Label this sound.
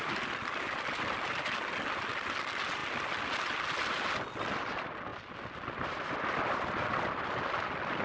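wind noise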